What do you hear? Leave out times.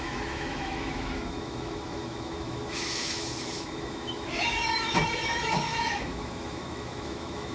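Haas VF-2 vertical machining center powered up, giving a steady hum.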